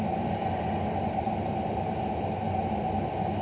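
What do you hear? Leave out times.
Steady low hum with faint hiss, unchanging throughout: background room noise with no distinct events.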